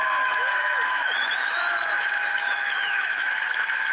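Concert crowd applauding, heard up close through a smartphone microphone, with long shouts rising and falling in pitch over the clapping.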